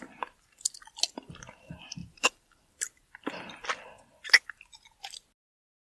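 Persian cat grooming, licking its paw to wash its face: a string of quick, wet licks and mouth smacks that stop about five and a half seconds in.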